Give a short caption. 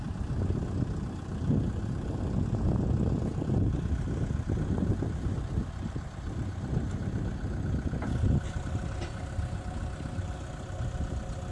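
Kubota M6040SU tractor's diesel engine idling.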